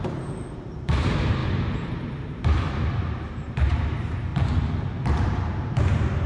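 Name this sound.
basketball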